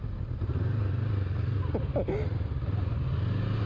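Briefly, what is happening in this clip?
Honda CB500X's parallel-twin engine running at low speed, its pitch rising and falling repeatedly with small throttle changes during slow-speed manoeuvring.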